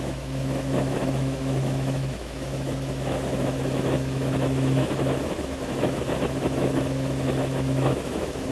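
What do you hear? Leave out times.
Train running, heard from inside the carriage: a steady rumble with a low hum that drops out briefly now and then, and scattered light clicks and knocks.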